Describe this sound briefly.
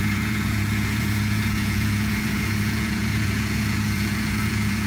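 New Holland T6.120 tractor's diesel engine running steadily while it drives an Alpego TT97 flail mulcher through grass, the engine's drone mixed with the whir of the spinning flail rotor. The sound slowly fades as the tractor moves away.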